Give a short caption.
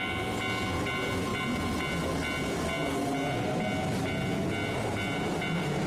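Keihan 13000 series electric train pulling away from a platform.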